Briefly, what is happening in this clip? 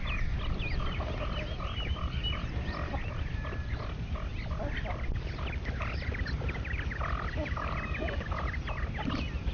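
Flock of free-range chickens clucking and calling faintly as they forage, many short calls overlapping, with a few sharp knocks scattered through.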